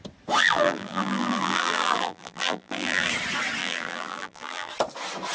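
A key or small metal tool scratching into the painted sheet-metal door of a Tofaş car: two long scraping strokes, then several short ones near the end. The paint is being scored deliberately, the car being due to be stripped and repainted.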